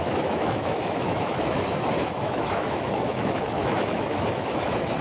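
Motorcycles moving along at road speed: a steady rush of engine, tyre and wind noise, with wind buffeting the microphone.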